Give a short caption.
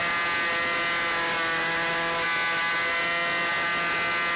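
Model aircraft's motor and propeller, heard from a camera mounted on the plane in flight.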